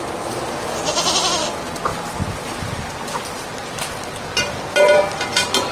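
A goat bleating once, loudly and briefly, about five seconds in, with a fainter high call earlier. Scattered small clicks and knocks sound throughout, typical of a crackling campfire being tended.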